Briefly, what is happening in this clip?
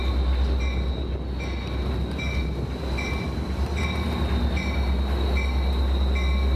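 Metrolink F59PHI diesel locomotive and commuter train passing at close range, with a steady low engine rumble and high wheel squeal.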